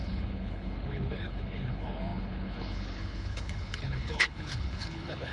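A 2012 Toyota Camry LE idling, heard from inside the cabin as a steady low hum. A couple of sharp clicks come about three and a half and four and a half seconds in.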